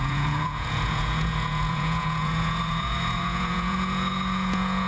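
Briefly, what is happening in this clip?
Yamaha sport motorcycle engine under way on a race track, heard from on board.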